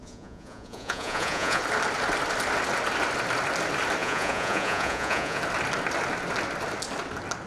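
Audience applauding, starting suddenly about a second in, holding steady, then dying away near the end.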